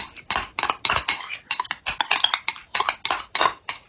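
Teaspoon stirring aloe vera gel and honey in a small glass bowl, clinking and scraping against the glass in quick, uneven clicks, about four or five a second.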